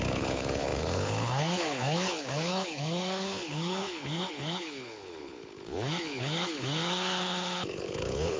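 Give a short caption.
Two-stroke Stihl chainsaw cutting into a tree trunk for a felling cut. The engine speed rises to full throttle and sags again and again as the chain bites into the wood, with a few abrupt breaks.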